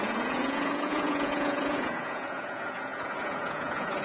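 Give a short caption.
Massey Ferguson tractor's diesel engine revving hard under load as the tractor struggles through deep mud and water.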